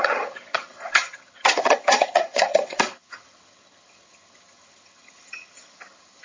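A wooden spoon clicking and scraping against a glass dessert bowl of yogurt and apple: a short rustle, then a quick run of about eight knocks in a second and a half, and a few faint taps near the end.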